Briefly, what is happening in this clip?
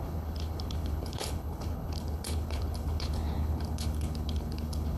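Wood fire in a fire pit crackling and popping.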